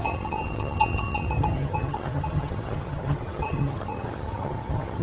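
Bells on the cattle clinking irregularly as the animals move while feeding, in clusters of small ringing strikes that thin out after about three seconds, over low gusty rumbles, the loudest just before the end.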